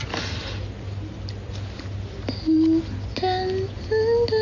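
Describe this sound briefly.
A woman humming a slow tune with her mouth closed.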